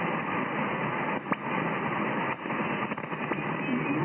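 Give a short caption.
Shortwave receiver hiss on an open HF single-sideband aviation channel (8867 kHz, upper sideband) between transmissions: steady static cut off above the narrow voice band, with a few brief crackles.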